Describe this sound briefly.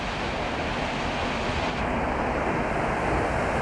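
Russian suburban electric trains (electric multiple units) running past on the tracks: a steady rumble with wheels clattering over the rail joints.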